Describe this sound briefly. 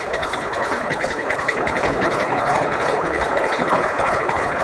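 A 1-inch-scale ride-on miniature train running along its track, a steady mechanical running sound with a fast, regular clicking.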